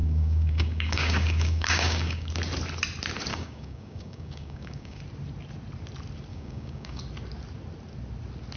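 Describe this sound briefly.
Green glitter slime squeezed and stretched by hand.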